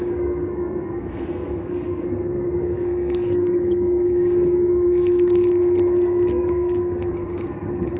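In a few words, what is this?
machine hum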